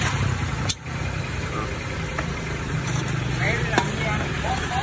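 An engine idling steadily, with a sharp click and a brief dip in level about half a second in.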